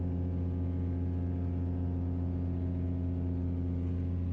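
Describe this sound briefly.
Small propeller plane's wing-mounted piston engine at takeoff power, a loud steady drone heard from inside the cabin as the plane rolls down the runway and climbs away.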